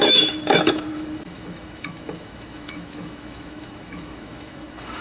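Metal clinks with a ringing tone in the first second as a steel wrench is set down on the Dodge 8¾ differential, then a few faint ticks as the ring gear is rocked against the pinion to read the backlash.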